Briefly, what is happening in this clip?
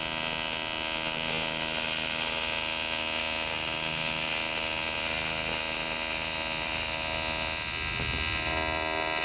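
TIG welding arc buzzing steadily as filler rod is fed in, welding the aluminum case of a Ford manual transmission to rebuild its broken clutch fork pivot ball boss.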